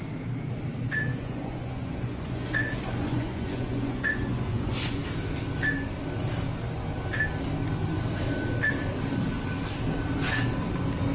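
Mitsubishi traction elevator car travelling upward: a steady low hum of the ride, with a short high beep about every one and a half seconds, seven in all, as the car passes each floor.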